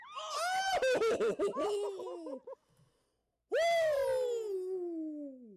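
High-pitched laughing and shrieking from people sledding. After a short silence comes one long, loud scream that slides steadily down in pitch.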